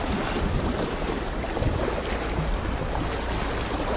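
Steady rush of fast, choppy river water running around a kayak.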